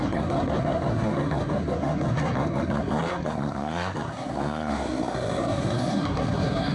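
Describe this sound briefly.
Loud car engine running close by.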